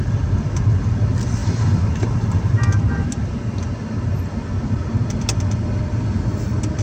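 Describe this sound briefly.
Steady engine and road noise heard from inside a moving car.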